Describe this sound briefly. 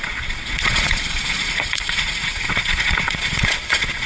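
Cube LTD Pro mountain bike running fast down a dirt trail: tyres rolling on dirt and wind rumbling on the microphone, with frequent sharp clicks and knocks as the bike rattles over bumps.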